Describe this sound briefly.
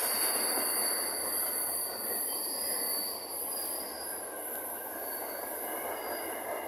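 Freight train wagons rolling past close by, their steel wheels running steadily on the rails.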